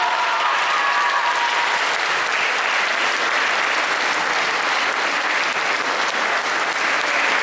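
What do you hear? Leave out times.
Audience applauding steadily at the close of a concert, sustained without a break.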